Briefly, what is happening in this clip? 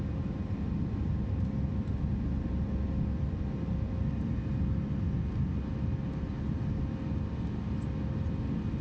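Airliner jet engines and rushing air heard from inside the passenger cabin during the climb after takeoff: a loud, steady low rumble with a constant hum.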